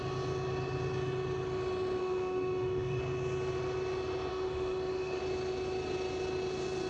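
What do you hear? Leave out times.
BNSF diesel-electric freight locomotives working around a tight curve: a steady low engine drone with a sustained whine on top.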